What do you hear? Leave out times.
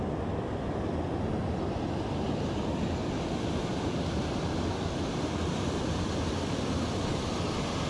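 Steady rushing noise of flowing river water.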